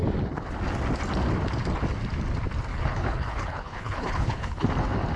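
Wind buffeting the camera's microphone, a steady low rushing noise, over the crunch and rattle of a downhill mountain bike's tyres rolling along a rocky dirt trail.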